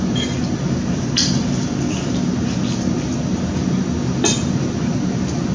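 Metal fork clinking and scraping on a ceramic plate as salad is picked up, with two sharp clinks about a second in and again about three seconds later, over a steady low hum.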